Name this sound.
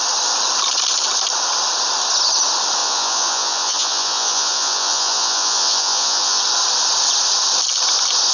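birds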